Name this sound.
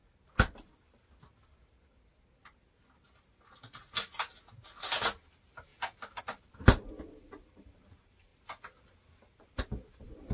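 refrigerator door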